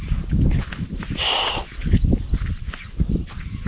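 Footsteps on dry, bare soil as the person carrying the camera walks, heard as irregular low thumps, with a brief hissing rustle about one and a half seconds in.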